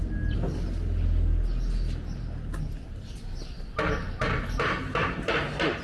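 Footsteps on hard ground at a walking pace, about two and a half steps a second, starting about three and a half seconds in, after a low steady rumble.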